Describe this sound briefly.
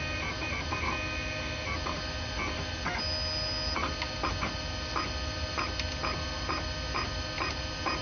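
Home-built 3D printer printing its first layer.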